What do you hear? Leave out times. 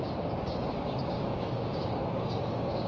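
Steady outdoor background rumble with a faint steady hum, and many short high chirps of small birds scattered throughout.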